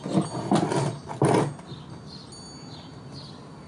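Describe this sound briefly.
Outdoor background with faint bird chirps, broken by a few short knocks and one sharp click.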